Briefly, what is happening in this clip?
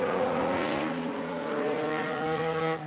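Race car engine accelerating hard, among them a widebody Honda NSX time attack car, heard trackside.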